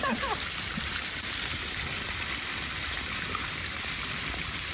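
Meat sizzling on a grill pan over a portable gas stove, a steady hiss.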